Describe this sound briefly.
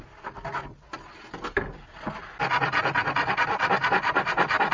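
A tool scraping on wood, rough and continuous.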